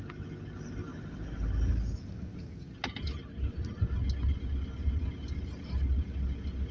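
Low rumble of a moving car heard from inside, its road and engine noise swelling about one and a half seconds in, with one sharp click about two and a half seconds in.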